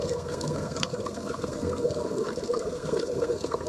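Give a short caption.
A scuba diver breathing through a regulator underwater.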